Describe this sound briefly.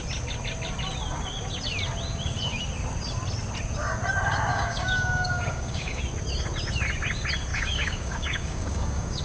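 Outdoor bird calls: scattered short chirps and two fast trills from surrounding birds.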